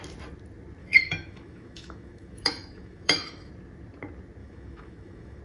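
Spoon and fork clinking against a plate while eating: a handful of short clinks, the loudest about a second in, with fainter taps between.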